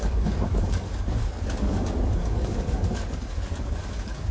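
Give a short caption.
Rain falling on a roof.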